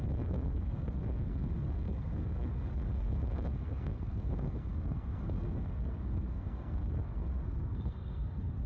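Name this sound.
car horn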